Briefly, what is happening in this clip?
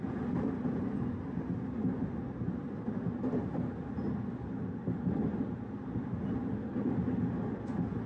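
JR 209 series electric train running at a steady speed, heard from inside a motor car: the traction motor hum sits over rumbling rail noise and wheel clatter.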